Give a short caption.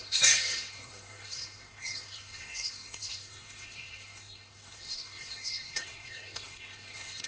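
Birds chirping and calling outdoors, many short high chirps throughout.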